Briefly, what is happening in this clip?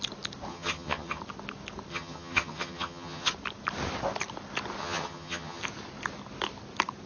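Close-miked ASMR trigger sounds.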